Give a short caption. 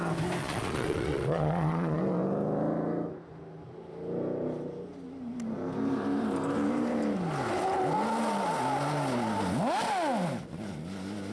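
Rally cars' engines revving hard on dirt stages, the pitch climbing and dropping again and again through gear changes and passes. The sound jumps abruptly several times as it moves from one car to another.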